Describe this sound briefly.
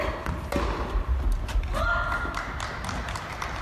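Tennis ball struck by a racket during a rally: a bounce-like knock.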